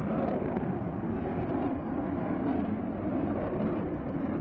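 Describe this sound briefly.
Jet noise from a MiG-29 fighter's twin turbofan engines as it flies its display at a distance.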